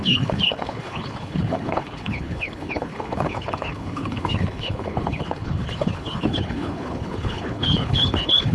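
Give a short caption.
A brood of ducklings peeping.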